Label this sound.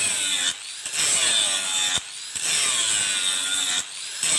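hand tool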